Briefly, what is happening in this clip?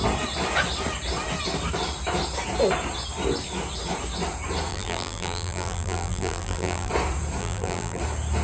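A Rottweiler mother and her eight-week-old puppy play-fighting on a concrete floor: scuffling and small clicks of movement.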